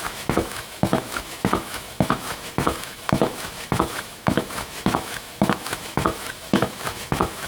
Sound effects > Human sounds and actions
footsteps, tile, walk
foley, footsteps, tile, walking